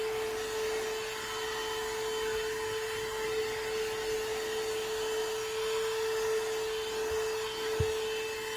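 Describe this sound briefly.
HOTOR handheld 12 V car vacuum cleaner running steadily: a constant high motor whine over the rush of its suction as the nozzle is worked over a carpeted floor mat.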